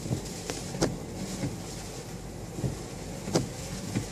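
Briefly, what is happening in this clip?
Windshield wipers sweeping rain off the glass of a stationary car, heard from inside the cabin over the steady hum of the car running.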